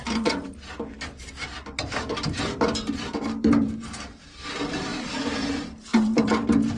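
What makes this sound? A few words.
scraper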